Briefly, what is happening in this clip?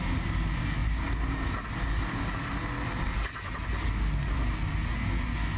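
A car engine revving hard at speed, its pitch repeatedly climbing and falling with gear changes and lifts off the throttle, over a heavy steady road rumble.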